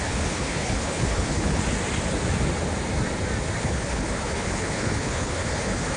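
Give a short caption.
Surf breaking and washing through shallow water close by: a steady, loud rush of white water that swells and eases slowly.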